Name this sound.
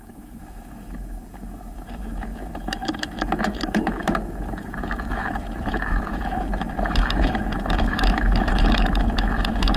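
mountain bike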